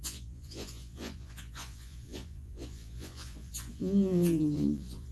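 Crunching and chewing of a pickle being bitten into: a run of sharp crunches. About three and a half seconds in, a closed-mouth "mmm" hum falls in pitch.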